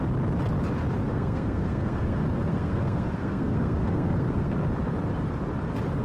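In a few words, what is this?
wind noise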